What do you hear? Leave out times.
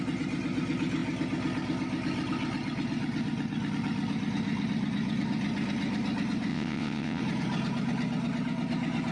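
1951 Chevrolet pickup truck's engine idling steadily, with an even, rapid pulsing exhaust note.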